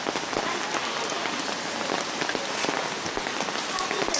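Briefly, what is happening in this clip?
Steady rain falling, with many sharp, separate drops hitting close by.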